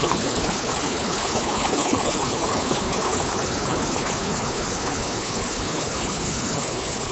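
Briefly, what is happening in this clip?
Water rushing steadily over the rocks of a shallow stream, an even splashing rush.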